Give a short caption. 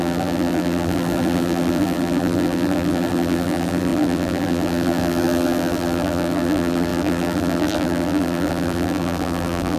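JCB 3DX backhoe loader's diesel engine running steadily while the backhoe digs and swings a load of soil.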